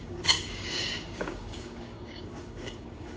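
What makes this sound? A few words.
handling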